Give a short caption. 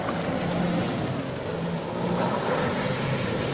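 An engine revving up and down repeatedly over the rush and splash of churned water.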